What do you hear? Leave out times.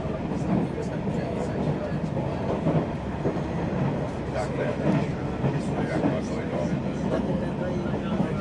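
Steady running noise heard inside a commuter train carriage as it travels, wheels rumbling on the rails, with scattered faint clicks.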